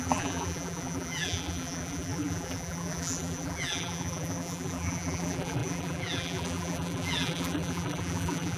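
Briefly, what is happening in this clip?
Outdoor ambience in trees.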